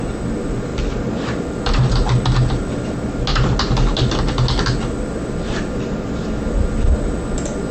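Computer keyboard typing: two short runs of quick keystrokes, about two and three and a half seconds in, with a few single key clicks around them.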